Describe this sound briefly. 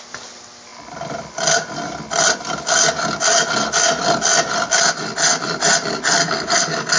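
Hand file cutting into a walnut gunstock in rhythmic, evenly spaced push strokes, shaping the pistol grip.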